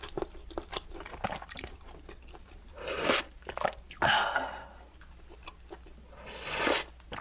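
Close-up eating sounds of ramen: chewing with quick mouth clicks, and two longer slurps that swell in loudness, a little past two and a half seconds in and about six and a half seconds in.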